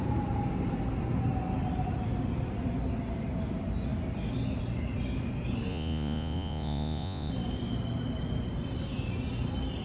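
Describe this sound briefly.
Seoul Subway Line 3 electric train pulling into an underground station.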